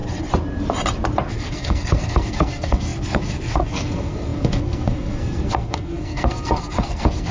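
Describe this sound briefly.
Kitchen food preparation.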